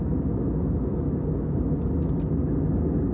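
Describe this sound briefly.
Steady cabin noise of an Airbus A320neo in flight, heard from inside the cabin: a deep, even rush of airflow over the fuselage blended with the drone of its two CFM LEAP-1A engines, unchanging throughout.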